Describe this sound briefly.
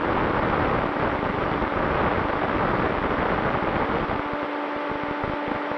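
Onboard sound of an RC plane's brushless motor (Turnigy XP 3536 1000 kV) and propeller running at a steady pitch, with wind rushing over the camera microphone.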